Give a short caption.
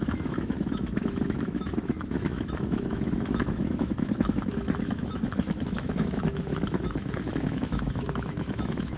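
Small hard wheels of a rolling suitcase clattering continuously over brick paving, with a dense rumble of rapid ticks as they run across the joints, mixed with footsteps.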